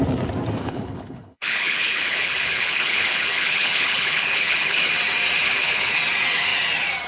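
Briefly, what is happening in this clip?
A brazing torch flame hisses steadily as it heats a copper line joint for brazing.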